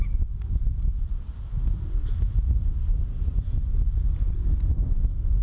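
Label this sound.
wind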